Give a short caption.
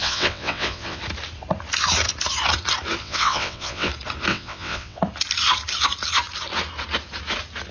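Thick, fluffy freezer frost being scraped and crunched: a dense run of small crackling crunches.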